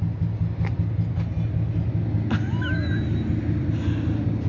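Steady low rumble of an idling vehicle engine, with a click and a brief high chirp about two and a half seconds in.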